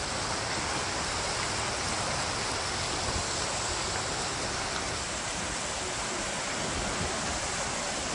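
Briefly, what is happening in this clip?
Mountain river rushing and cascading over granite boulders.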